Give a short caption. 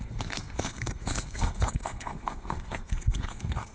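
Red squirrel feeding at a wooden feeder box, crunching and gnawing nuts and rummaging inside the box: a quick, irregular run of small clicks and cracks.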